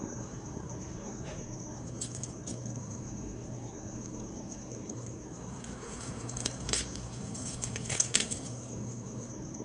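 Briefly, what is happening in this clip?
Kitchen work sounds.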